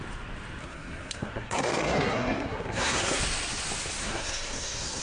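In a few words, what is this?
firework rocket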